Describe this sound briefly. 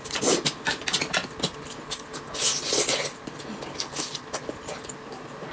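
Close-up eating sounds: chewing and biting meat off chicken drumsticks, with soft irregular wet clicks and crackles of mouth and lips.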